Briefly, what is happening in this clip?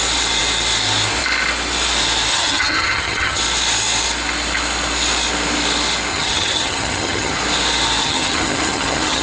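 Bench grinder motor running with a brass wire wheel, scratching unevenly as small brass-plated metal plates are pressed against it to strip the flaking plating.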